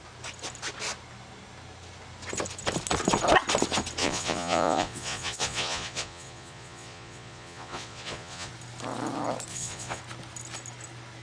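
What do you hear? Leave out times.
Long-haired Chihuahua puppy playing with a plush toy.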